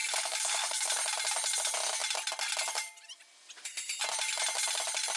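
Drum kit with stainless steel shells and cymbals being played fast, a dense clatter of rapid metallic hits with little deep bass. It stops for about a second a little past halfway, then starts again.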